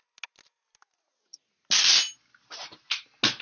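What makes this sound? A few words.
hex key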